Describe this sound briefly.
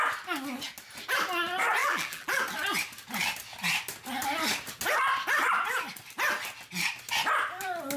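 Two Pomeranians barking together in a duet, a rapid, near-continuous run of yapping barks.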